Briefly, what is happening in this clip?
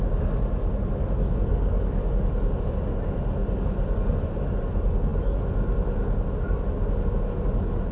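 Steady running rumble of a passenger train at speed, heard from inside the carriage: wheels on rail and running gear. The noise is even and low-pitched.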